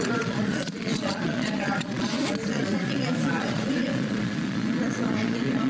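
A man's voice speaking indistinctly over steady background noise, from a played sketch.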